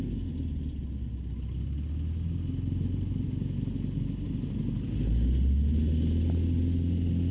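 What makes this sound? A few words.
aircraft engine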